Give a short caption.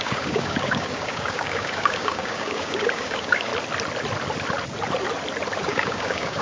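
Water flowing over a waterfall: a steady, even rush of running water.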